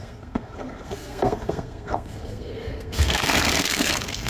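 Plastic produce packaging crinkling and rustling as it is handled in a cardboard box, with a few soft knocks at first and loud crinkling starting about three seconds in.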